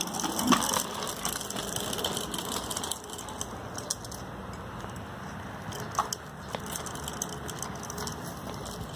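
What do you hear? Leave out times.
Bicycle rolling on a smooth paved path, a rattling, clicking ride noise.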